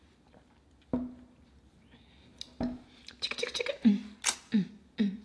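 A woman's voice making short wordless hums and mouth clicks, a few at first, then coming quickly from about halfway through.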